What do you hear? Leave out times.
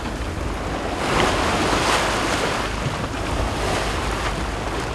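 Wind buffeting the microphone over the rush of choppy sea water from a sailing yacht under way.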